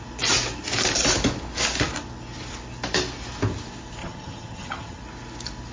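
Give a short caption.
A person chewing a burrito, with the foil wrapper rustling and crinkling now and then.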